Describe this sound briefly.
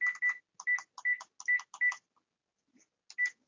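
Phone keypad being dialed.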